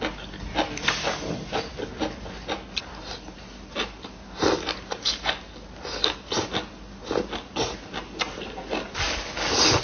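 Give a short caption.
A person slurping and chewing rice noodles from luosifen (river-snail rice noodle soup) close to the microphone.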